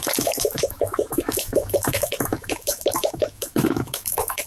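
Bottle of e-liquid being shaken hard by hand, the liquid sloshing and knocking inside in a quick, steady rhythm.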